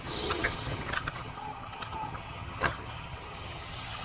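Marinated chicken legs sizzling on a hot gas barbecue grate, a steady high hiss, with a single light click a little under three seconds in.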